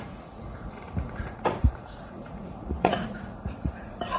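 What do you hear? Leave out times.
A steel spoon scraping and knocking against a steel kadhai as the thick kalakand mixture is emptied out into a steel plate: scattered metal clinks and scrapes.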